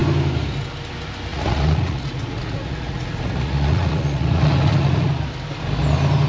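Rock-crawling buggy's engine revving in repeated surges, easing off briefly about a second in and again near six seconds.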